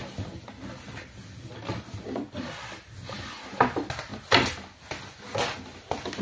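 Irregular rubbing and scraping broken by sharp knocks, the loudest about four and four and a half seconds in.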